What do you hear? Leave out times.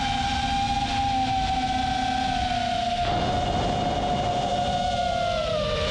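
Quadcopter drone's electric motors and propellers whining in flight, over a low rush of wind.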